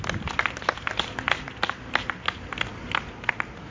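A small group clapping their hands, the claps scattered and uneven, about five a second.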